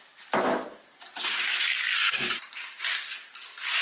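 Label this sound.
paper wrapping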